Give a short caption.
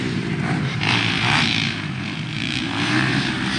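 Motocross bikes riding a dirt track, their engines revving up and down as they accelerate and pass.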